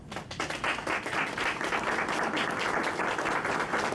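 Audience applauding: many hands clapping together, swelling up within the first second and then going on steadily.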